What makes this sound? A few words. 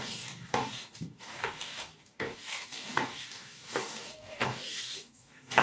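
squeegee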